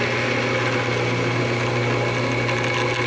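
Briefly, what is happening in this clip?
Jet JWL-1236 wood lathe running: a steady motor hum under the whine of the Reeves variable-speed drive's pulleys and belt. The whine slowly falls in pitch as the speed selector is moved.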